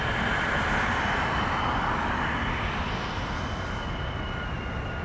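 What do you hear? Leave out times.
Airbus A320's CFM56 turbofan engines at takeoff thrust as the jet lifts off and climbs away: a deep rumble with steady high whining tones on top, fading gradually.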